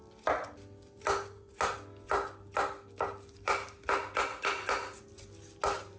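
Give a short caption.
Chef's knife slicing mushrooms on a bamboo cutting board, each cut ending in a sharp tap of the blade on the wood.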